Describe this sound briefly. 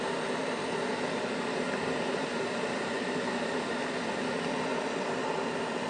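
Turmeric-coated shrimp frying in hot oil with onions, garlic and chili.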